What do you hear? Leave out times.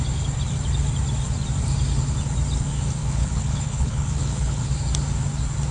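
Field ambience: a steady high drone of insects with scattered faint chirps, over a low steady hum.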